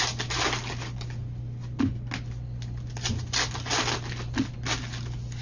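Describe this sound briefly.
Foil packs of football trading cards being torn open and crinkled by hand, in short repeated bursts, over a low steady hum.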